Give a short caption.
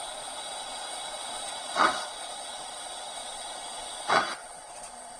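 Steam sounds from the ESU LokSound 5XL sound decoder of a Gauge 1 class 52 steam locomotive model, played through its loudspeaker.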